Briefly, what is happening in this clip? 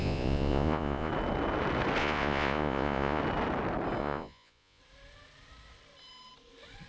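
Electric motor and propeller of a small radio-controlled aircraft spinning up with a rising whine under a loud rush of air, running at full throttle.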